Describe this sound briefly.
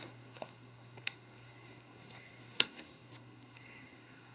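Paper and stickers being handled on a spiral planner.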